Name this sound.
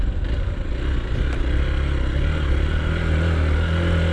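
motorcycle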